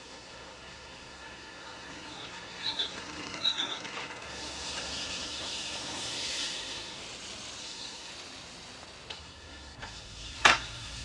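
Street traffic and a small moped engine running as the moped rides up and stops at the kerb, with a low steady engine drone in the last few seconds. One sharp knock just before the end is the loudest sound.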